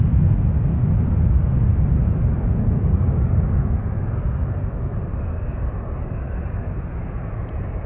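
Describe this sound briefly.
Jet airliner engines.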